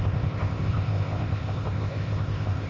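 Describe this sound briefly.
Electric arc welding on a steel CV-joint shaft.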